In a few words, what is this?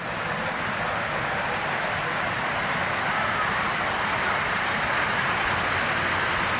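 stream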